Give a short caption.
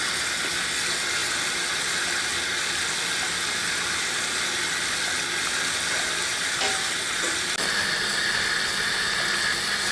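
Tap water spraying from a sink faucet onto raw whole chickens in a water-filled stainless-steel sink, a steady rush of running water with a few faint clicks.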